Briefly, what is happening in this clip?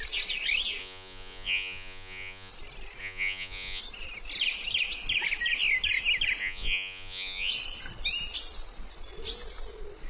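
Wild birds calling and chirping in forest: bursts of fast chirps again and again.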